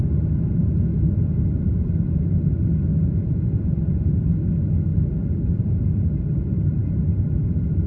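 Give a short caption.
Jet airliner moving along the ground, heard from inside the cabin: a steady low rumble with the engines' drone and several steady whining tones over it.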